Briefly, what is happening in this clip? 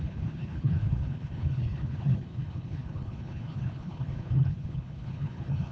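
Car driving over a rough, patched road, heard from inside the cabin: a steady low rumble of engine and tyres, with the car jolting over bumps and a couple of sharper knocks.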